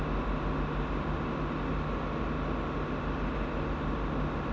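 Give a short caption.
Diesel locomotive engines running steadily, a continuous hum with a constant engine note.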